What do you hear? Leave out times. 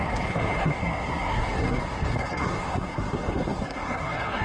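Caterpillar D6T crawler dozer's diesel engine running steadily under load as it pushes heavy clay.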